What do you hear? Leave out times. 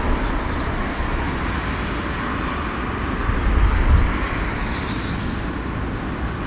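Airbus A340-313 jet airliner taxiing, its four CFM56 turbofan engines giving a steady rushing noise over a low rumble.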